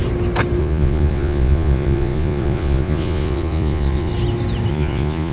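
Steady low outdoor rumble with a constant mid-pitched hum running through it, a couple of faint clicks near the start and faint high chirps in the middle.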